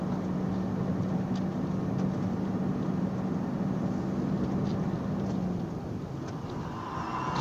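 Truck engine and road noise heard inside the cab of a moving truck, with a steady low hum that stops about five and a half seconds in. A rushing noise swells near the end.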